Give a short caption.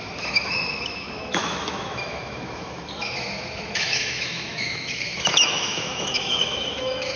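Badminton rally: rackets striking the shuttlecock in repeated sharp hits at irregular intervals, with short high squeaks of sneakers on the wooden court floor.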